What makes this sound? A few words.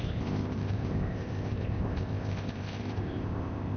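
traffic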